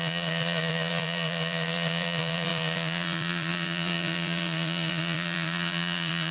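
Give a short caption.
Husqvarna 3120 chainsaw (118 cc, four-foot bar) at full throttle, ripping lengthwise through a white pine round.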